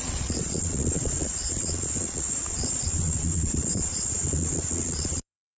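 Steady high-pitched insect chorus, with fainter chirps repeating in pairs and low rumbling noise underneath; the sound cuts off suddenly near the end.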